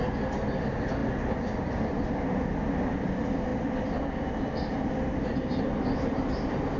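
Interior running noise of a Tokyo Waterfront Area Rapid Transit 70-000 series car with its original, unrenewed VVVF traction equipment: a steady rumble of wheels on rail and traction motors.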